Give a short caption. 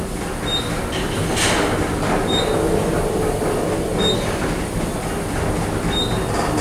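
Fujitec traction elevator cab running.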